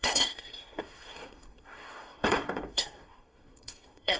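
Metal utensils clinking and scraping against a glass bowl as rice noodles are tossed with sauce. Several sharp clinks with a brief ring come near the start, twice in the middle and twice near the end, with softer scraping between them.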